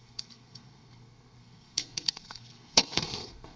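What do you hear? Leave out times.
Plastic LEGO pieces clicking and clattering on a wooden tabletop as the toy vehicles and minifigures are handled. A few light clicks come first.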